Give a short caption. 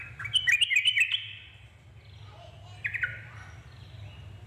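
Yellow-vented bulbul giving several short bursts of chattering, bubbling calls.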